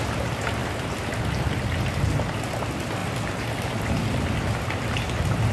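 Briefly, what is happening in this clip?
Heavy rain falling steadily on corrugated sheet roofs and a waterlogged courtyard, with scattered sharp drop impacts.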